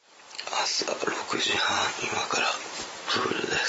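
A man whispering a few words.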